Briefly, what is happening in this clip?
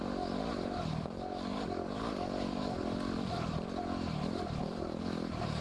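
2010 Yamaha WR250R's single-cylinder four-stroke engine running under load, the revs rising and falling with the throttle, with occasional knocks and rattles from the bike on the dirt trail.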